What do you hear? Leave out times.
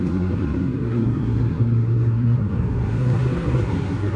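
Two Tasrail TR class diesel-electric locomotives pass close by with a steady low engine drone.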